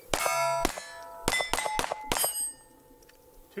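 The end of a shot-timer start beep, then a KelTec CP33 .22 LR pistol fired about six times in about two seconds, each hit ringing off steel plates.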